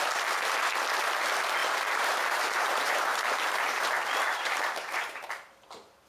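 Audience applauding loudly, many hands clapping at once, dying away about five seconds in.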